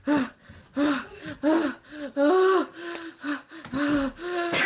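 A young woman gasping and whimpering in short, pitched breaths, about two a second, her mouth burning from very hot wing sauce.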